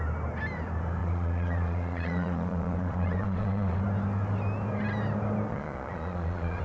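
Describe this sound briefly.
A flock of geese honking and calling continuously, many overlapping calls at once.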